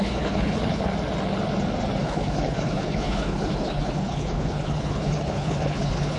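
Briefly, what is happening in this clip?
Several AH-64 Apache attack helicopters flying low on approach to land, their rotors and engines making a loud, steady drone.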